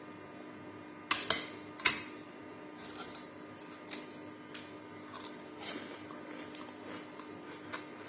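Metal cutlery clinking against a glass bowl: three sharp clinks with a short ring about a second and a half to one and a half seconds in, then softer scattered taps and scrapes of cutlery over a steady low hum.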